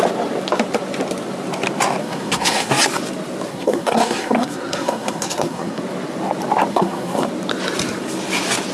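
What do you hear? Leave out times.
Handling noise on the plastic case of a Brionvega TS505 portable radio: irregular small clicks, taps and rubbing as fingers move over it and open the battery compartment door.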